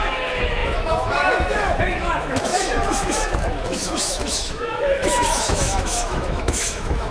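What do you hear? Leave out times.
Live ringside sound of a boxing bout: voices shouting from the crowd and corners over a steady hall murmur, with several sharp impacts of punches landing and feet on the ring canvas.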